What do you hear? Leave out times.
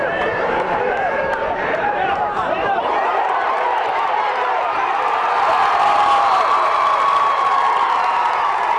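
High school football crowd cheering and yelling, many voices overlapping.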